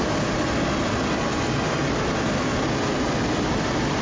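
A MUNI Metro streetcar running: a steady, even rumble with no breaks.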